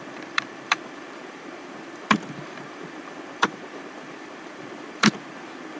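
Six sharp single keystrokes on a computer keyboard, spaced irregularly about half a second to a second and a half apart, over near silence.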